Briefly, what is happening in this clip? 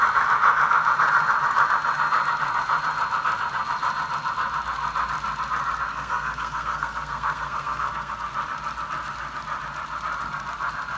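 Sound decoder in an N scale Union Pacific FEF 4-8-4 steam locomotive playing steam exhaust chuffing through its small speaker, growing fainter as the locomotive moves away while its freight cars roll past on the track.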